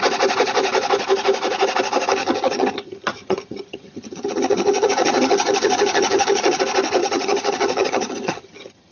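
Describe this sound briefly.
Hand saw cutting through a pallet-wood strip with rapid, even back-and-forth strokes, in five runs broken by short pauses as each small block is cut off and the next cut is started.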